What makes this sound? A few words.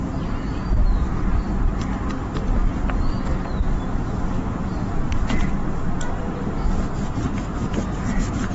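oil pastel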